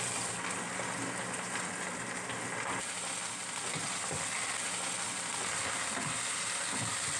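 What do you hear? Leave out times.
Spices and sliced onions frying in hot oil in a non-stick kadai: a steady sizzle, with a spatula clicking and scraping as it stirs.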